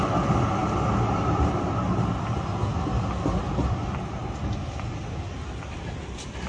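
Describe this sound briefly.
Articulated high-floor tram running in along the rails and braking to a stop at a platform.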